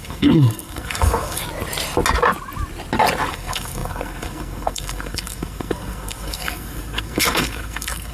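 Steel spoons clinking and scraping against a metal serving tray as food is scooped up, in scattered separate strokes. A short vocal sound, falling in pitch, comes about half a second in and is the loudest moment.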